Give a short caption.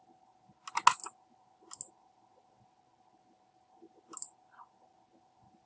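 Computer mouse clicks.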